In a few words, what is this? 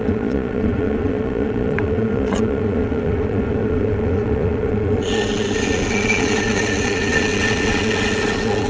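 potter's wheel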